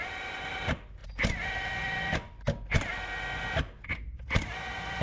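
Cordless impact wrench spinning flywheel bolts in, in four bursts of about a second each, running them down before they are torqued.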